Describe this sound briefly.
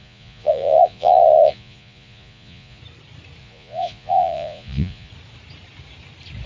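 Spotted dove cooing.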